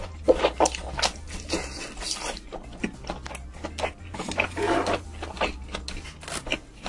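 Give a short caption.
Close-miked eating sounds: noodles slurped and chewed, with many short wet mouth clicks and smacks.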